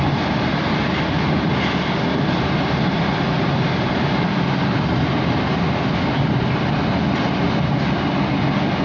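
Moscow Metro "Moskva-2020" train running at speed between stations, heard from inside the car: a steady, loud rumble and rush of wheels on rails.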